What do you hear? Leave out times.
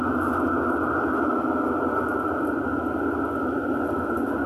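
Bochum tram running steadily through a tunnel, heard from inside its cab.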